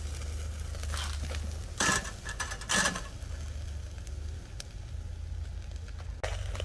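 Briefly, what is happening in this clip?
Pork belly sizzling on a wire grill basket over a coal-briquette (yeontan) fire.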